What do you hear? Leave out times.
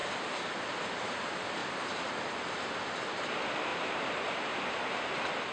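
Rushing water of the Ganges rapids, a steady wash of whitewater.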